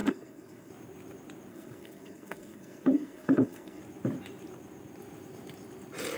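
Fingers picking through boiled chicken and beans on a plate: soft clicks and taps, with a cluster of three or four sharper ones a little past halfway. Near the end comes a short wet noise as a handful of food goes into the mouth.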